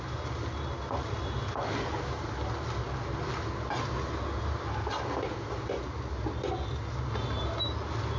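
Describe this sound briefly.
Wooden spatula stirring and scraping cooked rice in an aluminium pot, with irregular knocks of the spatula against the pot's sides, over a steady low hum.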